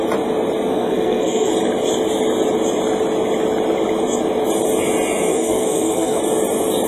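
Airbrushing equipment running: a steady motor hum with one constant mid-pitched tone. A faint high hiss joins about halfway through.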